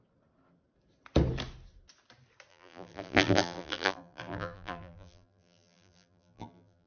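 A series of thuds and knocks from a glass liquor bottle being handled in its wooden, felt-lined presentation box, the loudest about one and a half seconds in and again in a cluster around three and a half to five seconds. A short sharp click comes near the end.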